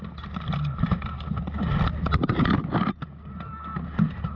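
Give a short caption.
Steel plate armour, shields and weapons clattering and scraping as armoured fighters grapple and shove at close quarters, with many sharp metallic knocks over a steady low rumble, heard from a camera strapped to a fighter's armour.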